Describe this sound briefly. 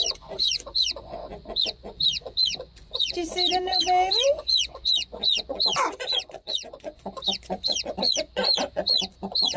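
Newly hatched chick peeping.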